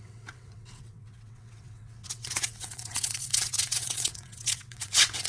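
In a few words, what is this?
pack wrapper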